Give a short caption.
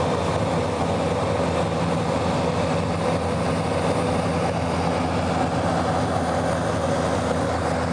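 Cabin noise of a propeller aircraft in cruise flight: the steady drone of the engine and propeller with rushing airflow, a low even hum under a broad hiss.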